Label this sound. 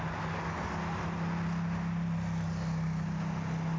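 traffic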